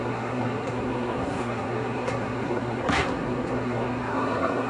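A thrown plastic water bottle lands on a table with one sharp smack about three seconds in, over a steady low hum.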